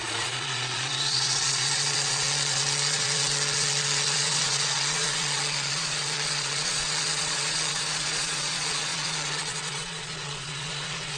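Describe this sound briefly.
Turbocharged Toyota Avanza engine pulling at steady high revs.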